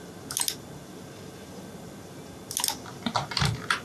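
Computer clicking while working in the modelling program: a quick double click about half a second in, another double click near three seconds, then a few lighter clicks near the end.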